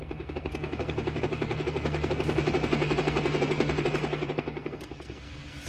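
Helicopter flying past: a rapid rotor chop over a steady low engine hum, growing louder to a peak about halfway through and then fading.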